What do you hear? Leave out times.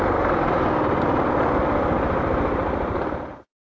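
A small-engined motorcycle running at low speed.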